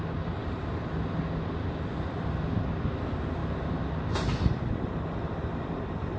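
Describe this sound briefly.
Diesel locomotives of a Norfolk Southern intermodal freight train running as the train slows on approach: a steady engine rumble with a low hum that comes and goes.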